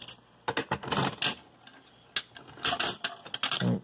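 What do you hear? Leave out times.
A bunch of keys jangling and clicking in hand, in several short rattling bursts with single clicks between them.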